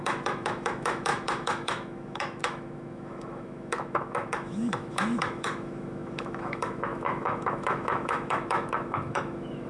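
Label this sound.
spoon in bowl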